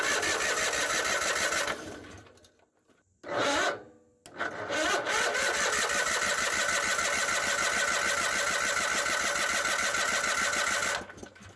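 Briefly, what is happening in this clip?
Electric starter cranking a Case Ingersoll garden tractor's engine with the spark plug wires disconnected, so the engine turns over without firing.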